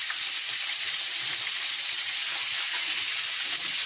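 Flour-coated chicken pieces deep-frying in hot oil in a pan, a steady bubbling sizzle.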